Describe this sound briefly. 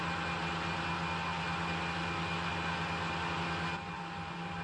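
Harrison metal lathe running while turning a steel hex bar.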